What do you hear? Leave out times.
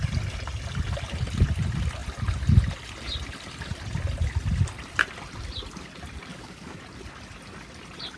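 Natural spring water trickling steadily and quietly.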